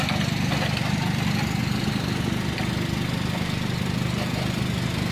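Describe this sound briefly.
Komatsu PC45 mini excavator's diesel engine running steadily at working revs.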